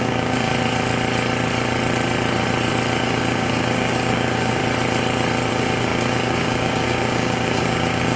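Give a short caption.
Small electric air compressor pump running steadily with an even hum, pumping air into a well-water aeration tank and building pressure in it.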